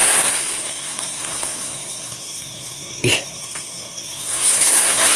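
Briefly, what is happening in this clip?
Crickets and other night insects chirring steadily in high, even tones.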